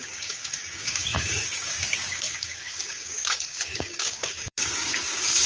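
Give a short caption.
Machete blade knocking and chopping through bamboo shoots in sharp, irregular strikes, with low thumps of handling.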